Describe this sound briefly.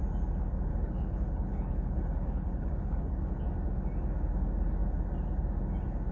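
A vehicle engine idling, heard from inside the cab as a steady low rumble, with faint short high chirps scattered over it.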